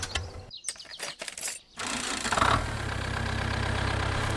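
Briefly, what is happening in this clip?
A few clicks and two short beeps.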